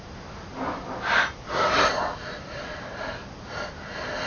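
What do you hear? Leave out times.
Scattered short scraping strokes as a hand tool scrapes caked grass clippings from the underside of a lawn mower deck.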